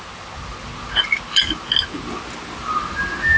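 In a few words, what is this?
whistling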